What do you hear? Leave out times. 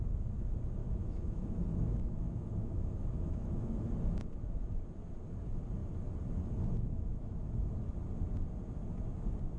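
Steady low road and tyre rumble inside the cabin of a Ford Mondeo ST220, its 3.0 V6 almost silent under the light load of normal driving. A few faint ticks sound over it.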